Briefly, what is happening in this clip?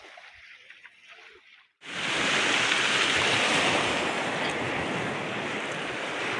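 Sea waves washing on the beach.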